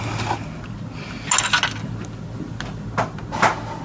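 Plastic model kit parts and their clear plastic bags being handled in the kit box: a short rustle about one and a half seconds in, then a few light clicks of plastic near the end.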